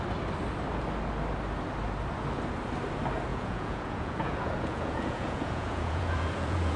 North Dock, Dublin, Ireland - Mayor Street Lower
Quiet and peaceful evening start on Saint Patrick's day. The small amount of vehicles let the ear to pay attention to many other sound sources that coexist along the street. This is the soundwalk's final stop on my visit to Dublin.
You can listen the rest of it on the link below.